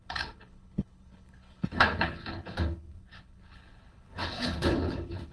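A DRO linear scale's metal housing knocking and scraping against a milling machine's table as it is fitted into place. There is a short knock just after the start, then a longer clatter about two seconds in, and another about four and a half seconds in.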